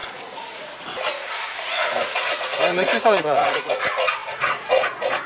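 Metal ladle scraping and clinking against a large metal cooking pot while cooked chicken biryani is stirred and scooped out onto a steel plate, with many quick scrapes and clicks.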